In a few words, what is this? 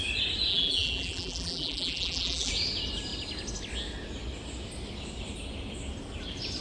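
bird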